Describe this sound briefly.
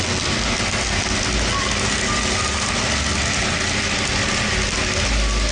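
HO scale model freight train running on the layout: a steady mechanical running noise.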